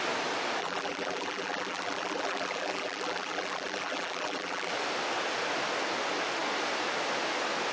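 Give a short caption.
Mountain stream rushing steadily, an even, unbroken sound of running water.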